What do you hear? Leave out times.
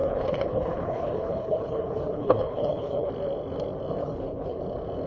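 Bicycle riding noise picked up by a bike-mounted camera: tyres rolling on a paved path with wind on the microphone, the hum rising and falling with speed. A few sharp clicks from bumps or the bike's parts.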